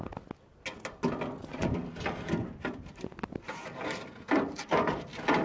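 Irregular knocks and clatter of equipment, a welding machine and electrodes, being handled and stowed in a storage cabinet, with a drawer or door moving.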